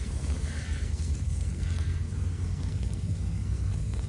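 A steady low rumble with a faint click or two.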